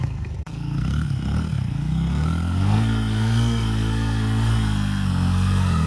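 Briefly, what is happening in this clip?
Small dirt bike engine revving up and down repeatedly as the bike is ridden through thick mud.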